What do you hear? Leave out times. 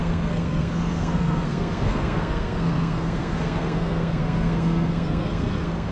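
Steady city traffic noise with a low engine hum running through it.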